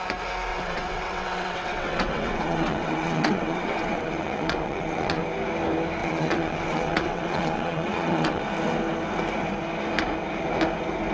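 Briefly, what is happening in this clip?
Hand blender running steadily in a saucepan of cooked marrow, puréeing it into smooth soup.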